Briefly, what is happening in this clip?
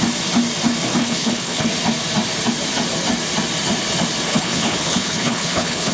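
Steam locomotive (BR Standard Class 4MT No. 75069) working a passenger train: regular exhaust beats over hissing steam.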